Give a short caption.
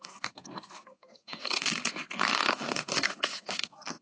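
Paper pages of a hardcover picture book being turned.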